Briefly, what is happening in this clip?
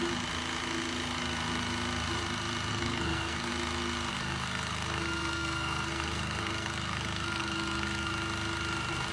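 Cordless reciprocating saw (Sawzall) cutting through a steel truck exhaust pipe.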